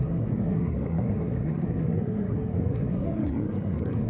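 Steady hum and road rumble of a moving car, heard from inside the cabin, with a low drone and a few faint ticks.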